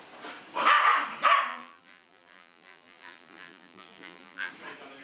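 Dogs at play: one dog gives two loud barks, about a half and one and a half seconds in. Quieter play noises follow.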